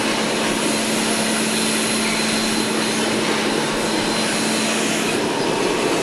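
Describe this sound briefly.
Jet airliner engines running.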